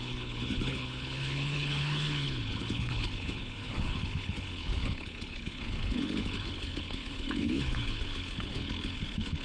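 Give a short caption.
KTM 300 two-stroke dirt bike engine revving up and down.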